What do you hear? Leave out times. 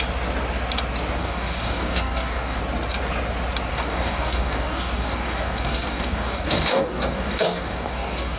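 Tractor-trailer's diesel engine running with a steady low rumble, with scattered light metallic ticks.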